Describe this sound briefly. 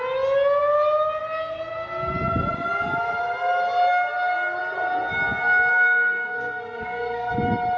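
Federal Signal 2001-130 rotating outdoor warning siren starting up.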